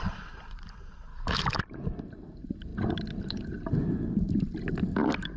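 Sea water sloshing and splashing around a camera held at the surface, with gurgles as small waves wash over it. Louder splashes come about one and a half seconds in and again near the end.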